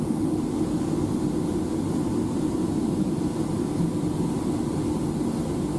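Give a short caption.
Steady low rumble inside the cabin of a Boeing 757-200 taxiing after landing: the engines at taxi idle and the airliner rolling along the taxiway.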